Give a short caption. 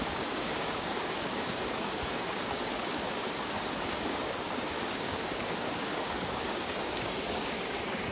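A wood campfire crackling quietly, with a few sharp pops.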